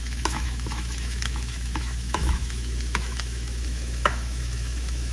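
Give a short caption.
Browned ground beef sizzling in a frying pan, a steady frying hiss with scattered crackles and pops.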